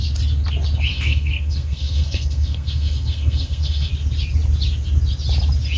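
Small birds chirping: many short, high chirps scattered throughout, with a quick trill a little past halfway, over a steady low hum.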